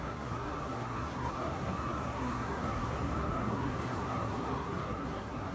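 A steady motor drone, swelling slightly in the middle and easing off toward the end.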